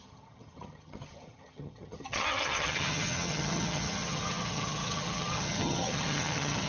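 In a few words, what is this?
car engine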